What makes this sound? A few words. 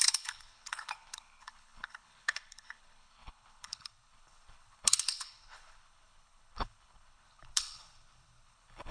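ratchet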